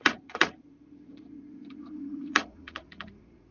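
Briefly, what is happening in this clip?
Typing on a computer keyboard: a handful of separate, unevenly spaced keystrokes as a name is typed in.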